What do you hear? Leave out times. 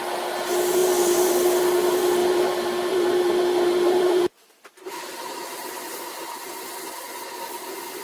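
Wood lathe running with a steady hum while abrasive paper is held against a spinning magnolia hollow form, giving a rubbing hiss that swells and fades several times.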